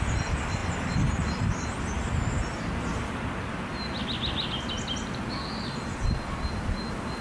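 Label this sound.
wind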